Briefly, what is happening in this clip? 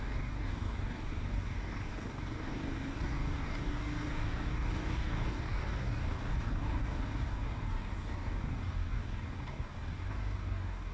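Yamaha MT-03's 660cc single-cylinder engine running on the move under a steady wind rush, its pitch rising and falling with the throttle.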